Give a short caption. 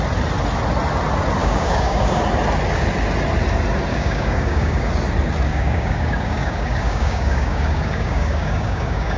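Steady outdoor noise: a low, unsteady wind rumble on the microphone over a haze of road traffic, with no distinct events.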